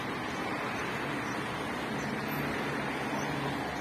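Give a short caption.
Steady hum of distant road traffic, with no single event standing out.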